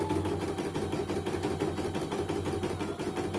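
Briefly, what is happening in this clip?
CNY E900 computerized embroidery machine test-stitching a design.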